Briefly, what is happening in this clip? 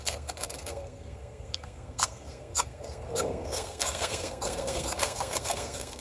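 Ferrocerium rod scraped with the sharp 90-degree spine of a PKS Kephart XL carbon-steel knife, striking sparks onto tinder.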